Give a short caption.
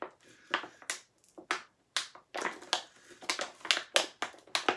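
Hands tearing and crumpling the wrapping of a toy surprise.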